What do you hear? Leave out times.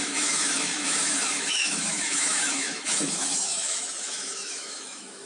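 Bosch corded electric drill running under load, its bit grinding into metal with a harsh, loud noise.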